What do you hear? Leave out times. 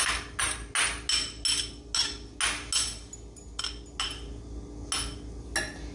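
Tableware clinking as a small ceramic bowl of chopped coriander is tapped out over a glass mixing bowl.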